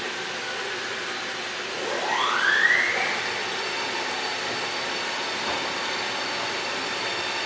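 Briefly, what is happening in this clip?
Milltronics HMC70 CNC horizontal boring mill running under power, a steady mechanical hum and hiss.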